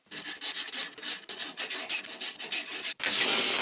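A car-body file, its flexible blade bent convex, is drawn across wood held in a vice, giving one loud, coarse rasping stroke near the end. Before it comes a run of quick, light clicks and knocks.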